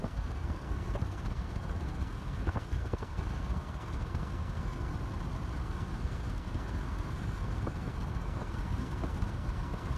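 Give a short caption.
Steady road and wind noise of a moving car, a dense low rumble with scattered light clicks.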